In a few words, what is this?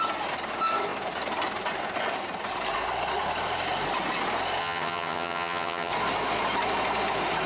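bulldozer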